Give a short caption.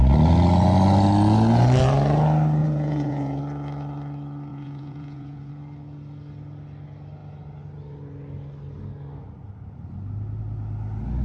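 Modified cars leaving one after another, engines revving up and dropping in pitch as they drive past.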